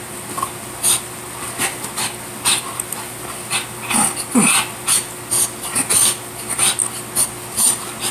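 A Shih Tzu making a string of short, sharp noisy sounds at irregular spacing, about two a second, with one brief whine that falls in pitch a little past halfway.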